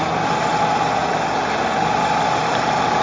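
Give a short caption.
2016 Nissan Rogue running steadily with its front wheel being steered at low speed.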